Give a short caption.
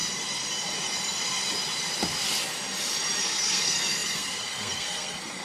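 Freight cars of a CN train rolling slowly past, with steady wheel-on-rail rumble.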